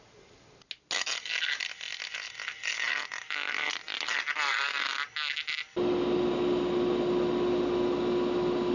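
A metal stir stick scraping and clicking against a plastic mixing cup as 2K clear and reducer are stirred. About five and a half seconds in, a motor switches on with a steady hum.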